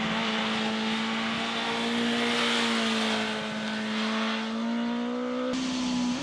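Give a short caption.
BMW S1000RR's inline-four engine revving hard, its pitch repeatedly climbing under acceleration and dropping as the throttle closes and gears change.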